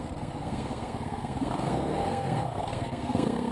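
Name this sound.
motorcycle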